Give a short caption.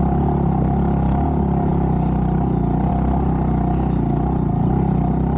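Honda Monkey 125's single-cylinder four-stroke engine running under load at a steady pitch as the bike climbs a dirt hill trail.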